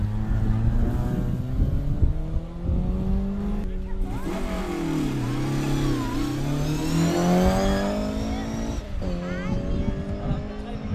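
Rally cars accelerating hard out of a chicane one after another, engines revving up through the gears with quick gear changes. The loudest is a Mk2 Ford Escort passing close about halfway through.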